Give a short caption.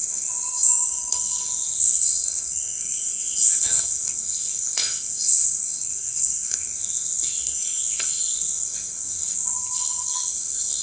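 Steady high-pitched insect chorus of tropical forest.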